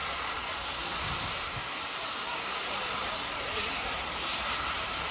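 Streamlined C38-class Pacific steam locomotive 3801 standing with its safety valves lifted, blowing off steam in a steady hiss: the boiler is at full working pressure.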